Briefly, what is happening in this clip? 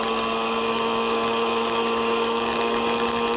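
Motorbike engine running at steady road speed.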